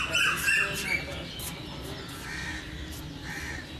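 Birds calling: a quick run of short, high calls in the first second, then a few fainter calls.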